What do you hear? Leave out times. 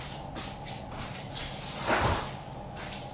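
Person moving about a kitchen.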